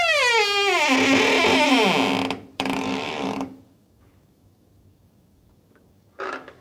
Creaking wooden door 03
Recorded in my bathroom, the wood door is pretty light. Opening.
with h5+sgh6
bright, close, creak, creaking, door, light, old, open, squeak, squeaking, squeaky, wood, wooden